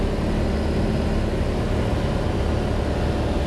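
Cessna 182's piston engine and propeller droning steadily in flight, heard from inside the cabin, low and muffled with little treble.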